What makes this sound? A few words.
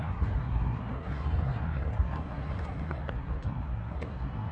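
outdoor ambience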